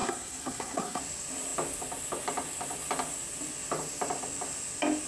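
Wooden spoon stirring and scraping thick mung dal paste in a nonstick frying pan, with irregular light taps and knocks of the spoon against the pan, the loudest about five seconds in. A faint sizzle runs underneath as the dal fries in oil, its water cooked off.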